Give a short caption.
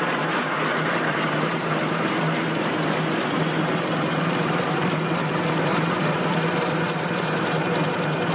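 VTM-200-8L 8-line V-fold facial tissue interfolding machine running at production speed: a loud, steady mechanical din over a constant low hum.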